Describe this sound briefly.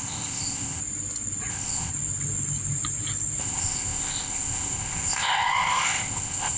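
Newborn kittens mewing in short, high, wavering cries.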